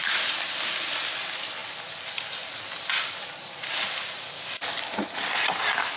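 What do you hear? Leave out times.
A hand tool chopping.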